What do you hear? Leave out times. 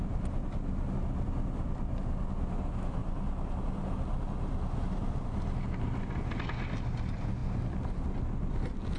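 GMC Sonoma pickup's engine running steadily, heard from inside the cab as the truck drives through deep snow, under a constant rushing noise.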